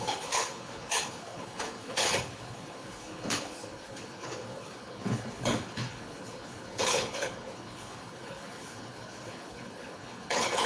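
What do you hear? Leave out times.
Metal moi-moi cups clinking and knocking against a stainless steel cooking pot and against one another as they are set into it one after another. The clanks are irregular and separate, each with a short metallic ring.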